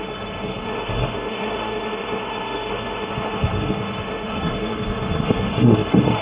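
Steady electrical hum of a few fixed tones over a low background hiss, with bursts of low rumbling noise near the end.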